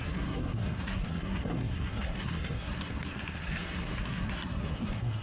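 Mountain bike riding over a rough dirt trail: tyres crunching, with many short clicks and clatters from the bike, and wind noise on the action camera's microphone.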